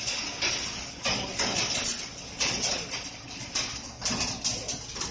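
Bone crusher machine running: a steady motor hum under irregular sharp cracks and clatters, about two or three a second, as material is crushed and fragments hit the stainless-steel chute.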